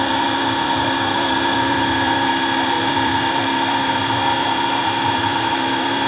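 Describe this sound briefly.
A CNC milling machine's spindle runs with a steady multi-toned whine as a small end mill cuts a solid steel part.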